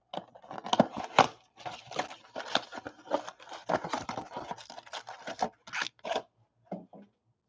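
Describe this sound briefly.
Cardboard trading-card boxes being torn open and shifted about on a table, and the foil card packs inside pulled out and set down. The result is an irregular run of tearing, scraping and crinkling noises, broken by short pauses.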